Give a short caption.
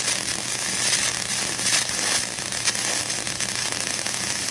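Aluminum MIG welding with a Miller Spoolmate 100 spool gun on a Millermatic 140 and 4043 wire under pure argon, run in spray transfer.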